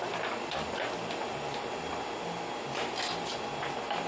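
A few faint clicks and light taps of objects being handled, scattered over quiet room noise.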